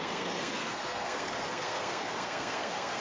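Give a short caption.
Tohoku Shinkansen E5-series train passing at high speed at a tunnel portal.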